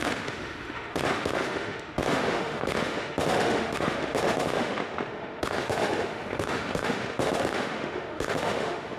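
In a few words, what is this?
firework battery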